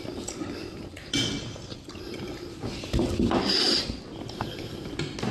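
A metal spoon clinking and scraping against a ceramic bowl of stew, with a sharp clink about a second in and a cluster of clinks and scrapes around two and a half to three and a half seconds in, amid quiet eating sounds.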